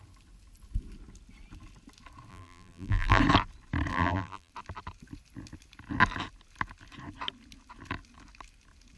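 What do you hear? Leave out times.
Muffled underwater sound picked up through a camera housing during a freedive: a low steady rumble of water, broken by irregular bursts of rustling, knocking and scraping as the diver and his speargun move.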